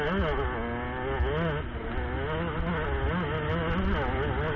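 Single-cylinder dirt bike engine revving up and down with the throttle while riding a rough trail, with scattered sharp clicks over it.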